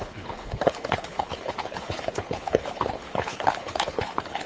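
Several horses walking on a dirt forest trail, their hooves clip-clopping in an uneven run of many overlapping hoofbeats.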